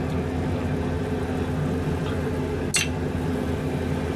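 Soup simmering in a small aluminium pan, stirred and ladled with a metal ladle, over a steady low hum. There is one sharp clink of the ladle against the pan about three seconds in.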